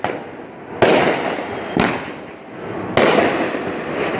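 Consumer aerial fireworks going off. A small pop is followed by four loud bangs about a second apart, each trailing off in a fading crackle.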